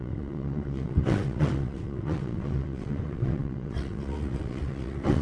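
Joban Line train running slowly under a strong-wind speed restriction, heard inside the carriage: a steady wheel-on-rail rumble with pairs of sharp wheel clicks over rail joints, the two pairs about four seconds apart.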